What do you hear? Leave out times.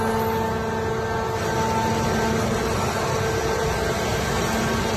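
Horizontal automatic baler running.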